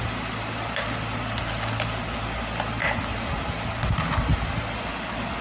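Small beads clicking now and then as they are picked up by hand and pressed onto the glued paper, with a cluster of clicks and soft knocks a little past the middle, over a steady low hum.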